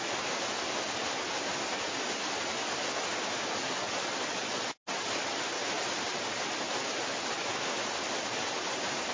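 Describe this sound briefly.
Waterfall: a steady, even rush of falling water.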